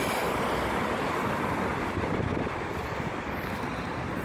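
Wind buffeting the microphone over steady road traffic noise, with a louder gust about two seconds in.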